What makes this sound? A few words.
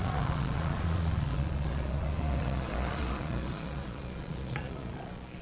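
engine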